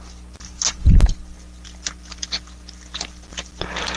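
Crinkling and crackling of clear plastic wrap being peeled off a box of trading cards, with one dull low thump about a second in.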